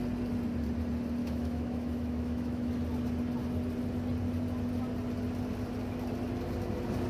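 Inside the passenger cabin of a Scania N230UB OmniCity single-decker bus: its nine-litre five-cylinder diesel and drivetrain running with a steady low rumble and a constant hum that holds one pitch.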